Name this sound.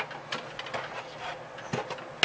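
handling clicks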